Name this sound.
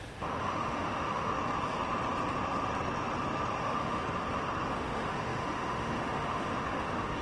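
camping stove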